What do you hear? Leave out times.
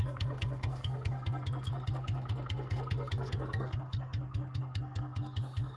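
Royal Enfield Bullet 350's single-cylinder engine idling with an even, rapid thump through its long chrome exhaust, set up for a heavy sound.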